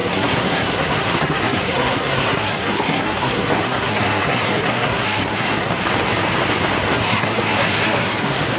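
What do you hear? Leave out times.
Boat engine running steadily.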